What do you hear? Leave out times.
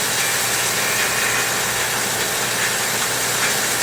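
Small metal lathe running steadily, its tool boring out a spinning steel spacer flange, with a steady motor hum under the cutting noise.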